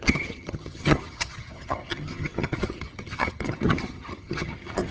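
A cardboard box being opened and its packaging handled: an irregular run of rustles, light knocks and clicks of paper, cardboard and foam, with the sharpest knocks about a quarter second and a second in.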